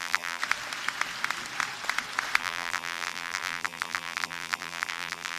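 Football stadium crowd applauding steadily in a long tribute applause for the club's late co-founder, with sharp single claps from people close by standing out against the massed clapping.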